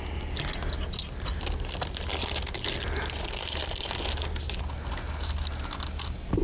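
Clear plastic tackle boxes being opened and rummaged through: plastic lids and trays clicking, with hooks and lures rattling inside. The clatter is busiest in the middle.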